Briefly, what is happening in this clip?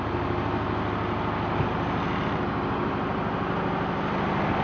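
Machinery of a containerised automatic bagging plant running with a steady low drone.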